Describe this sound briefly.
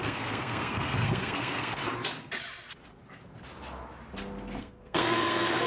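Woodworking power tools running.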